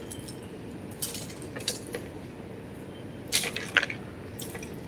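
Plastic clicks and rustles as a toy remote-control car and its clear plastic box are handled, with a few sharper clacks about a second in and again around three and a half to four seconds in.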